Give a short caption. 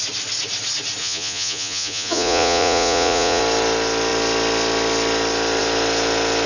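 Homemade double-acting steam engine running on compressed air, its exhaust puffing in a quick, even rhythm.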